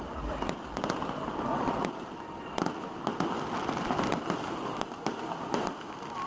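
Aerial fireworks going off: a string of sharp bangs and pops at irregular intervals, about two or three a second, over a steady background noise.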